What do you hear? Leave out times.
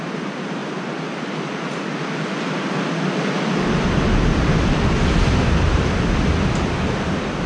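Sea surf washing against a rocky shore.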